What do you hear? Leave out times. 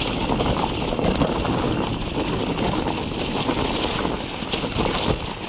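Mountain bike descending a rough dirt trail: the tyres and frame rumble and rattle over the ground without a break.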